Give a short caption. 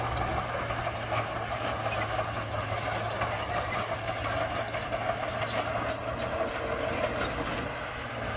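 Heavy diesel earthmoving machinery running steadily.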